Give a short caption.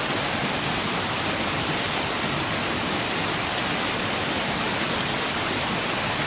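Stream water rushing over rocks: a steady, loud, unbroken rush.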